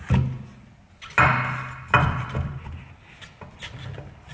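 Metal clanks as a steering knuckle is worked onto the bottom of a car's front shock absorber strut: a knock, then two louder ringing clanks about a second and a half and one and a half seconds in, followed by a few lighter clicks.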